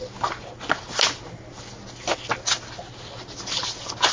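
A few scattered light clicks and taps, with one sharper click about a second in, over a faint steady hum.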